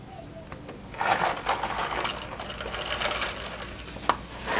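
Whole coffee beans pouring from a paper bag into a small coffee grinder: a dense rattling patter of beans landing in the grinder's cup, starting about a second in and lasting about three seconds, with a single sharp click near the end.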